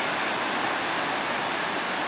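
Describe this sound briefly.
Ocean surf breaking and washing up the shore: a steady, even rush of waves with no single break standing out.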